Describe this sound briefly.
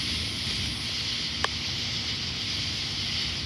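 Steady night-time insect chorus, a continuous high buzzing hiss.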